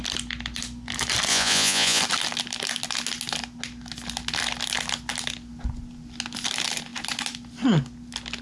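Plastic snack package crinkling in the hands as it is handled and turned over, in irregular bunches of rustling.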